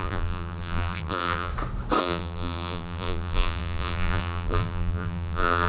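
A man crying quietly, with two short sniffs close together about one and a half seconds in and a softer breath near the end.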